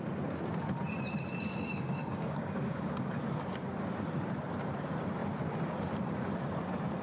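7¼-inch gauge miniature railway carriages running along the track: a steady rumble of wheels on rail with light clicking. A brief high squeal comes about a second in.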